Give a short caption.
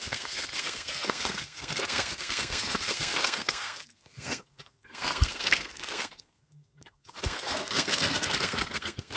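Packing tape being peeled and torn off a bubble-wrapped parcel.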